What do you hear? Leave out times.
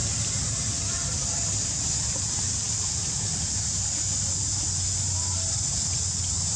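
Steady, high-pitched drone of insects, unbroken throughout, with a low steady rumble underneath and a few faint clicks.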